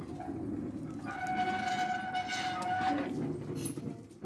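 Narrow gauge diesel locomotive running, its engine a steady low rumble, with its horn sounding one steady note for about two seconds and again briefly near the end.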